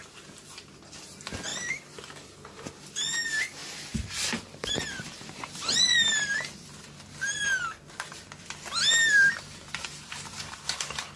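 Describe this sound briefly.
Newborn kittens mewing over and over.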